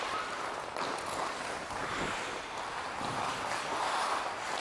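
Ice skate blades carving and gliding on a rink, heard close up from a player-worn camera, with a few sharp knocks: one about half a second in and one near the end.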